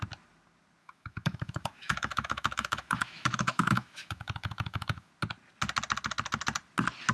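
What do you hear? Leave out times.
Typing on a computer keyboard.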